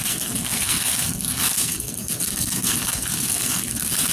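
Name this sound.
plastic packaging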